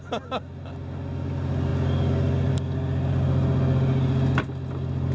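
A fishing boat's engine running, a steady low hum that grows louder over the first few seconds, with a sharp knock a little past halfway through.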